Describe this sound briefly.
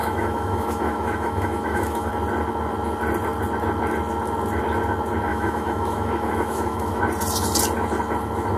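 A steady background hum made of several constant tones.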